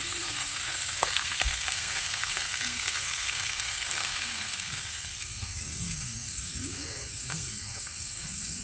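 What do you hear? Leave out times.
Food sizzling as it is stir-fried in a round black grill pan on a portable camping stove, turned with metal tongs.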